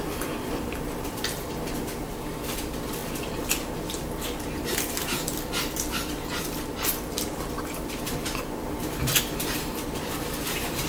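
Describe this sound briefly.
Close-up chewing of a lettuce-wrapped burger: crisp lettuce crunching and wet mouth clicks and smacks, coming irregularly throughout.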